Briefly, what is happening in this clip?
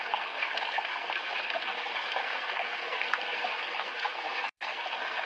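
Small shallow stream splashing and babbling steadily over a low rocky step.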